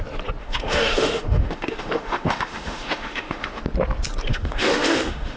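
Close-miked eating sounds: wet biting, slurping and chewing of chopped-chili oysters on skewers, with many short mouth smacks and clicks and a few louder slurping hisses about half a second in and around three and a half to four and a half seconds in.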